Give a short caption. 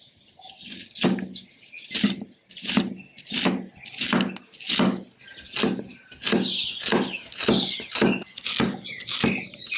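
A wide-bladed cleaver chopping celery stalks on a wooden cutting board.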